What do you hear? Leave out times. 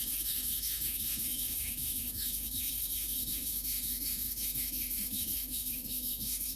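Carbon-steel gyuto blade scraped rapidly back and forth on a wet Japanese whetstone, a steady fine scraping hiss.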